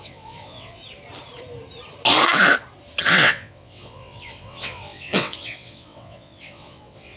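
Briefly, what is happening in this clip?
A woman hawking up phlegm while brushing her teeth.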